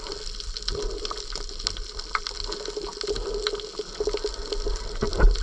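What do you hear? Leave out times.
Steady sound of moving water with scattered clicks and knocks.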